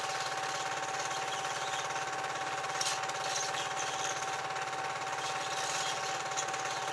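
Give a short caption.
Cine film projector running: a steady, fast mechanical clatter with a constant whirring hum.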